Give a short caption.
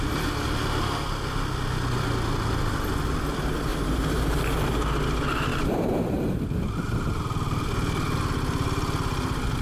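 KTM RC sport bike riding at highway speed, its engine running under heavy wind noise on the rider-mounted microphone.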